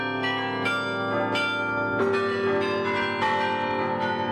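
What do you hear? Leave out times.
Carillon bells of the Belfry of Bruges playing a tune, heard up close in the bell chamber: many bronze bells struck in quick succession, their tones ringing over one another.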